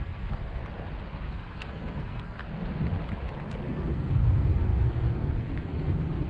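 Wind and rain on the camera's microphone: a steady hiss with scattered light ticks, and a low rumble that swells about four seconds in and eases off again.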